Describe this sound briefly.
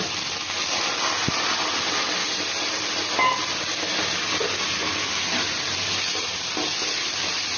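Chopped onions frying in hot oil in a metal kadhai.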